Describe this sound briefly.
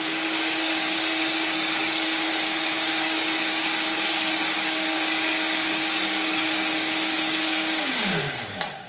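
Countertop blender motor running on a thick puréed food mix with cooked quinoa just added.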